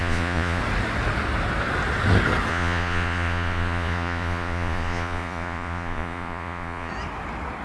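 Steady outdoor background noise that slowly fades, with one short animal call about two seconds in. The distant approaching locomotive is not yet plainly heard.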